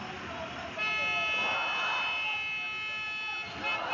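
A vehicle horn held in one long steady blast of nearly three seconds, starting about a second in, over the chatter of a crowd at a busy road junction.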